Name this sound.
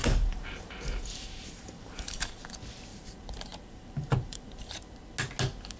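card holders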